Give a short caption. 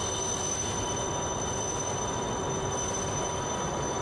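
E5 series Shinkansen train pulling into the platform and slowing, a steady rumble with high-pitched wheel and brake squeal on top.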